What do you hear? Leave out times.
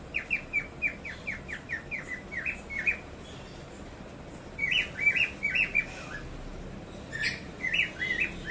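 Small pet parrots chirping.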